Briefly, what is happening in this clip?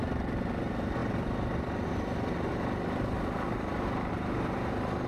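ATV engine running while riding.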